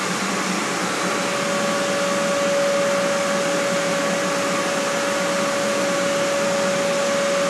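Shop vacuum running steadily, its floor nozzle sucking sand out of carpet: a rush of air with a steady whine over it.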